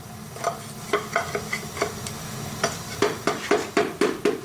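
Wooden hammer handle tapping on a connecting rod in a Mercedes M117 V8 block to drive a piston out of its bore. A few scattered light knocks and clatter, then from about three seconds in a steady run of quick taps, about five a second, each with a short ring.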